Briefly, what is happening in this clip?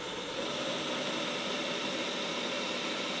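Cordless drill running steadily at full speed, boring a pocket hole into plywood with a stepped pocket-hole bit guided by a jig.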